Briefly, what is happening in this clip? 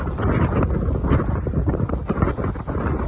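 Wind buffeting the microphone outdoors.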